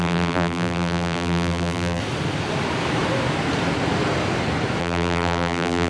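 Steady rumbling background noise with no distinct source, with one brief sharp click near the end.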